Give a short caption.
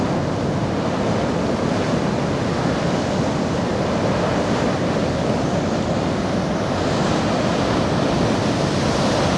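Geyser erupting: a steady rush of splashing water and venting steam that swells and eases a little, with some wind on the microphone.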